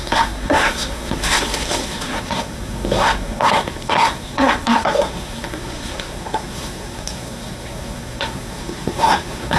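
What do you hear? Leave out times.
Metal cutlery scraping and clinking against a plastic ready-meal tray in repeated short bursts, as the last of the food is scraped out.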